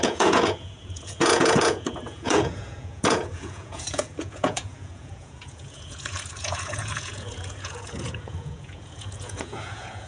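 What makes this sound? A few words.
pressure cooker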